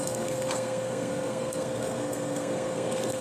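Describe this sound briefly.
A metal spoon scooping soft baked oatmeal out of a metal baking pan into a glass bowl, with a few light clicks and scrapes.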